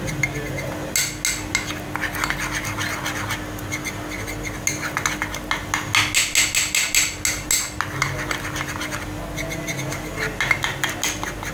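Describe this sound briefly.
A metal spoon stirring and scraping around a small ceramic bowl, mixing cornstarch into honey, in several runs of quick clinks and scrapes with short pauses between.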